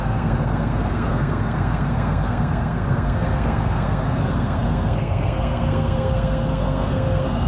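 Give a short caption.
Volvo tracked excavator's diesel engine and hydraulics running steadily while its demolition grab works at burnt-out walls, with a few faint knocks from the rubble.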